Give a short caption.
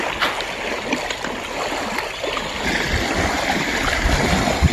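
Small waves lapping on a gravel shore, with wind buffeting the microphone.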